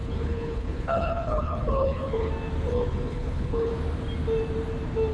vancouver, west hastings, seymour round architecture - vancouver, west hastings, seymour - round architecture
voices and street sound in a refelective round architecture roof construction - made of glass and metall
soundmap international
social ambiences/ listen to the people - in & outdoor nearfield recordings